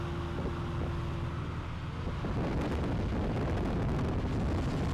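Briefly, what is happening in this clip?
Car engine running at highway speed with heavy wind noise on the microphone.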